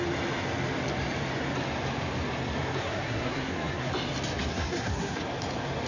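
Steady road noise inside a moving car's cabin, a low drone of tyres and engine at highway speed, with a few light clicks or rattles in the last two seconds.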